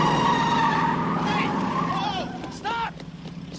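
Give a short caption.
Car tires squealing as a car speeds away and swings through a turn, over its running engine.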